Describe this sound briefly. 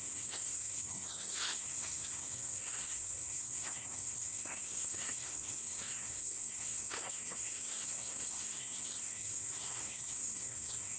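Cicadas droning steadily at a high pitch, with faint footsteps on a sandy path.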